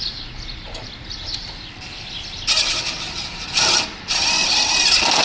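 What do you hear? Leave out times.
Birds chirping faintly.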